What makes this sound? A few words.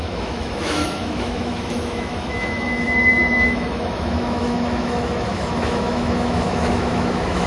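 train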